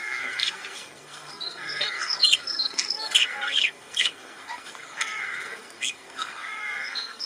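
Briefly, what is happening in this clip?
A flock of budgerigars chattering: overlapping chirps and warbles coming in bursts, with several short runs of quick, high pips.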